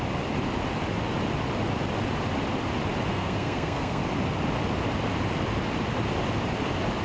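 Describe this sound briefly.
Flex-wing microlight trike in cruising flight: a loud, steady rush of airflow over a wing-mounted camera's microphone, with the trike's engine and pusher propeller running underneath.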